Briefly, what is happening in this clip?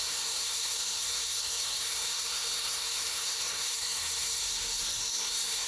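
Electric motors and propellers of a small radio-controlled aircraft hovering, heard through its onboard camera.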